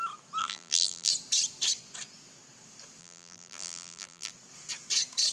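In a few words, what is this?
monkey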